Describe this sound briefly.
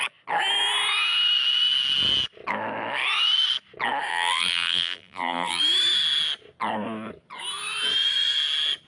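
A pig squealing over and over.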